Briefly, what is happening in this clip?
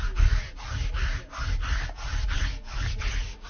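Sticky lint roller rolled across a tabletop.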